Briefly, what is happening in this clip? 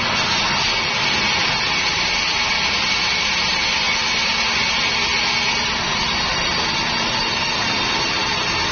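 Sawmill band saw running steadily and ripping a long meranti timber into boards: a continuous sawing rush with a steady whine over it.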